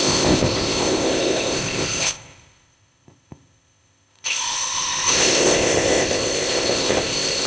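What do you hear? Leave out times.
Cordless Milwaukee drill boring 3/16-inch holes through a snowmobile's tunnel: three long runs of a steady motor whine.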